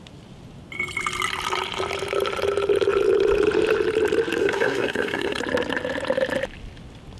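Tea poured from a bail-handled camp pot into a container. It is a steady pour that starts about a second in, with a pitch that rises slowly as the vessel fills, and it stops about a second before the end.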